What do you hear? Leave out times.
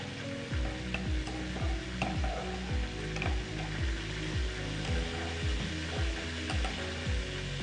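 Raw rice sizzling as it fries in hot oil with cumin seeds, stirred with a plastic spatula in the pan.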